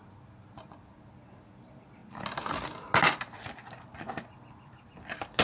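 Plastic DVD case being handled and opened: a brief rustle, then a sharp snap as the case's latch gives about three seconds in, followed by a few light clicks and taps and another click near the end.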